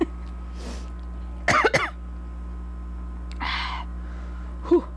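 A woman's short coughs and throat-clearing in several brief bursts, with a breathy rush about three and a half seconds in. She says straight afterwards that she has caught a cold.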